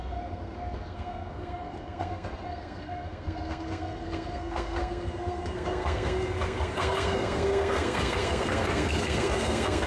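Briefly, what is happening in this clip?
An electric commuter train passes over a level crossing, its wheels clacking over rail joints.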